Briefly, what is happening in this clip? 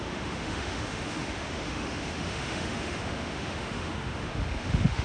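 Steady wash of surf on a beach with wind on the microphone.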